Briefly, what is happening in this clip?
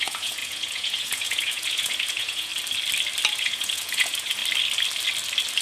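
Marinated chicken pieces frying in hot oil in a wok: a steady crackling sizzle with small pops, growing louder as more pieces go into the oil.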